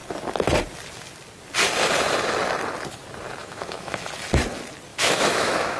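Metal potato masher pressed into a tub of foamy, bubble-filled slime: dense crackling and popping of the air bubbles in two stretches, with two sharp knocks as the masher goes down, about a second in and near the end.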